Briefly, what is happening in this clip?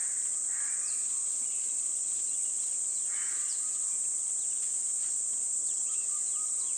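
Steady high-pitched drone of an insect chorus.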